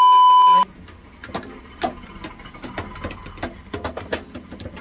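A loud censor bleep: a steady 1 kHz tone lasting just under a second. After it comes an irregular string of sharp knocks and clatter over a low hum.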